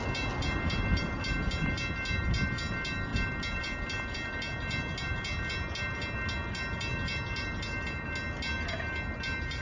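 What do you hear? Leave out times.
Railroad crossing bell ringing rapidly and without a break while the crossing signals are active.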